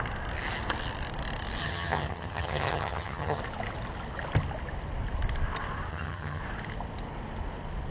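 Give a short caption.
Water swishing and lapping against a kayak hull in several irregular surges as the boat moves through the water, over a steady low rumble, with a few light knocks.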